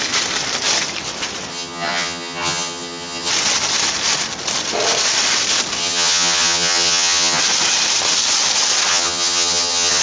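Thin clear disposable plastic gloves and their plastic bag crinkling and rustling as the gloves are pulled on, louder and denser in the second half.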